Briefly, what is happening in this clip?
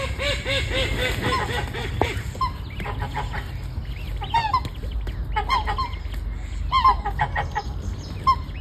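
A family of black swans calling.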